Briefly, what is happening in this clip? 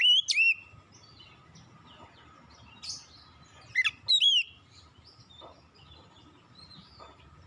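Oriental magpie-robin (kacer) singing.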